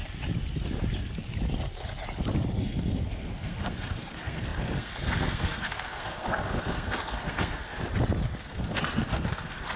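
Wind buffeting the camera microphone, with the rumble of mountain bike tyres rolling over a rock slab. In the second half several sharp clicks and knocks come from the bike as it rides over the rock.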